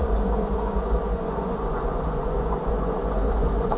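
Freight cars rolling slowly past on the rails: a steady low rumble, heard from inside a vehicle.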